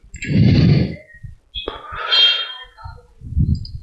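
A single mouse click, then faint breathing close to the microphone, once about half a second in and again about two seconds in.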